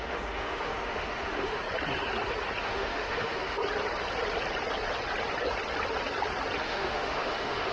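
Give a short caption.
A small forest rivulet trickling and splashing over moss, roots and leaf litter: a steady rush of running water.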